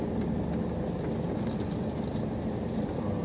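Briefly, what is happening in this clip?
Ford Everest rolling slowly, heard from inside the cabin: a steady low rumble of engine and tyres.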